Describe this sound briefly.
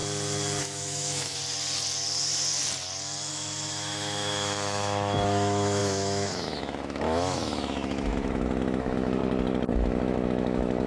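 Gas-powered string trimmer running at high revs while cutting grass, its engine note dipping briefly several times.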